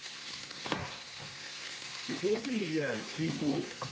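Diced bacon and onions sizzling steadily in a hot non-stick frying pan, stirred with a slotted wooden spatula, with a single knock about a second in. A person's voice is heard briefly in the middle.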